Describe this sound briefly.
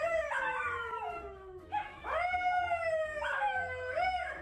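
A yellow Labrador retriever and a brown poodle howling along with a man who howls with them through pursed lips. The long howls overlap one after another, each sliding down in pitch.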